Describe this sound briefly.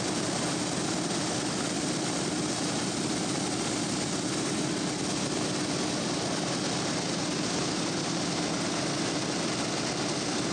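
Boeing B-17's four Wright R-1820 Cyclone nine-cylinder radial engines running at low power with propellers turning as the bomber taxis, a loud, steady, even sound throughout.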